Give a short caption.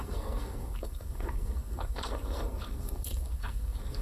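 Bubble gum being chewed with the mouth closed.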